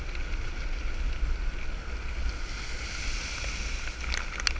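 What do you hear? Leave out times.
Wind buffeting the microphone of a handlebar-mounted action camera on a mountain bike ridden fast in a race pack, a steady low rumble, with a few sharp clicks now and then.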